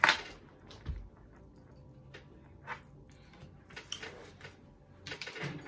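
Tarot cards being handled on a table: a sharp tap about a quarter second in, a low thump about a second in, scattered light clicks, and a short spell of card rustling near the end.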